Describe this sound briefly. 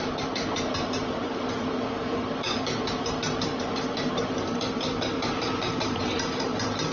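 Wire whisk beating a liquid sauce in a stainless-steel saucepan.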